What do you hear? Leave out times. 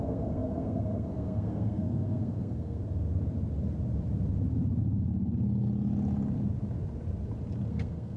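Car driving, heard from inside the cabin.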